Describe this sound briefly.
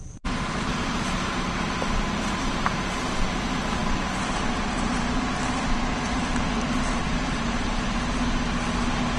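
A steady high-pitched insect buzz over low wind rumble, with a few soft thumps.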